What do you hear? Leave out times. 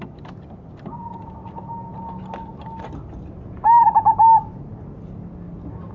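Crossbred zebra dove (perkutut) cooing.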